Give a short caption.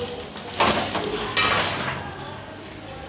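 Spatula stirring beef strips and sliced bell peppers frying in a pan: about five separate scraping strokes through the food.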